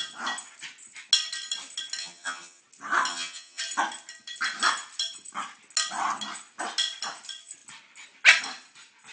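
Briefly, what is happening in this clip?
French bulldog barking and growling in excited bursts with short pauses between them, while a small cowbell clanks as he bites and paws at it.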